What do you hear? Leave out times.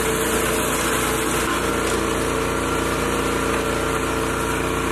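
Snow blower's small gasoline engine running steadily.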